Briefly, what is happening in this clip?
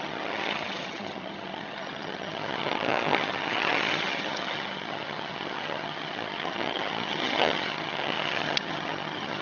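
Steady drone of passing boats' diesel engines, a police launch and a car ferry, over water washing and wind, swelling now and then.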